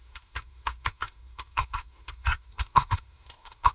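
Sea sponge being dabbed on a spray-painted surface: a quick, irregular run of faint soft taps, about five a second.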